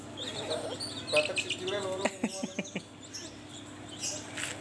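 Young green junglefowl chicks peeping as they feed, with a quick run of sharp, falling notes about two to three seconds in.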